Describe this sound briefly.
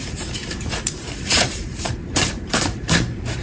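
A deck of reading cards shuffled by hand: a long run of quick, irregular soft clicks and flicks as the cards riffle against each other.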